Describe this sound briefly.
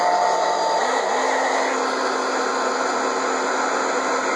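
Hot Tools Professional hair dryer running steadily, a motor whine over the rush of blown air as it heats a plastic toy part.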